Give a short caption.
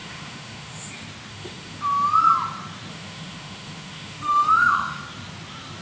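A bird calling.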